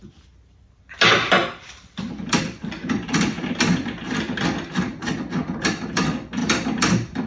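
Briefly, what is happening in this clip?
Plated steel parts of a Hurst shifter carrier clicking and clattering against each other and the bench vise as they are fitted together by hand.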